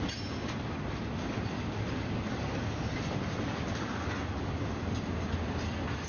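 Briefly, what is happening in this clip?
Double-stack intermodal freight train's container well cars rolling past: a steady, loud rumble of steel wheels on rail, with occasional faint clicks.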